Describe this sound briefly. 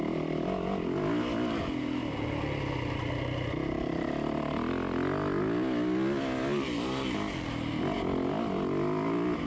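Dirt bike engine heard from on the bike, its pitch rising and falling constantly as the throttle is worked and the gears change while it is ridden hard over an off-road trail.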